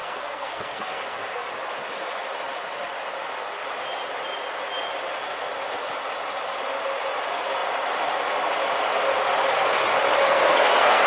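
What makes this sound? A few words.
diesel locomotive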